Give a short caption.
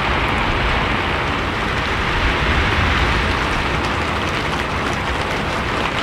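Calm rain: a quiet, steady hiss of falling rain with faint scattered drop ticks.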